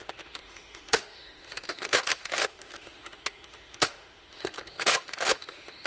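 Nerf Modulus Recon MK II spring-powered blaster firing foam darts. There is a sharp snap about a second in and another past the middle. Between the shots comes a pair of rattling strokes as the priming slide is pulled back and pushed home.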